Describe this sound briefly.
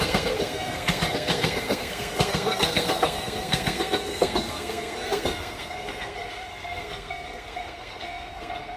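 Kintetsu electric train passing.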